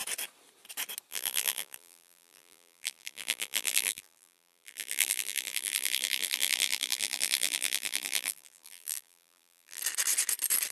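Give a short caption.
A small hand file rasping back and forth across the mushroomed end of a die-cast toy's metal axle, to file off the axle head so the wheel can come off.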